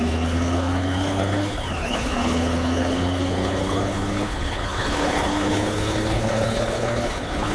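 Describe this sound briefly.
Triumph Tiger 800's three-cylinder engine through an Arrow exhaust, heard from the rider's seat while riding. The revs climb steadily and fall back several times as the rider shifts up, with a rush of wind over it.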